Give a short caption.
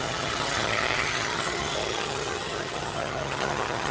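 Street traffic with a motor scooter's engine running as it passes, and people's voices in the background.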